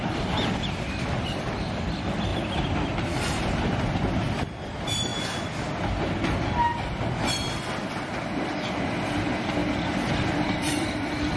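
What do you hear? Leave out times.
Container train's loaded freight wagons rolling slowly past on steel wheels, with high wheel squeal and clicks over the rail joints.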